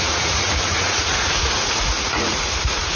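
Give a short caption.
Ground beef and diced onion and bell peppers sizzling steadily on a hot Blackstone flat-top griddle. A metal spatula scrapes and taps the steel cooktop briefly a couple of times as it moves the vegetables.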